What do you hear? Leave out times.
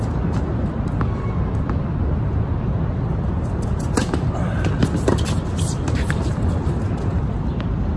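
Tennis balls struck by racquets and bouncing on a hard court: scattered sharp pops in short clusters over several points, with a steady low background rumble.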